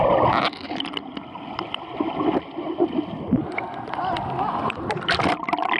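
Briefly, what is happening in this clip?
Swimming-pool water picked up by a GoPro underwater.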